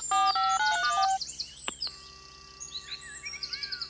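Mobile phone keypad tones as a number is dialled, a quick run of short beeps over about the first second and a half, followed by a click and a faint steady tone on the line.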